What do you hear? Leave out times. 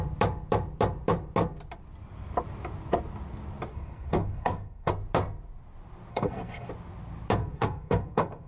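Hammer striking the handle of a screwdriver set against the fuel pump assembly's lock ring, tapping the ring round to loosen it.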